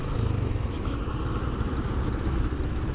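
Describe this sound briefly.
Motorcycle engine running under way.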